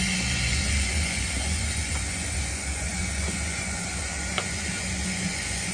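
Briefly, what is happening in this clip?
0 gauge model locomotive running slowly along the track.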